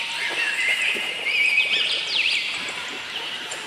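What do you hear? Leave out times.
Tropical rainforest ambience.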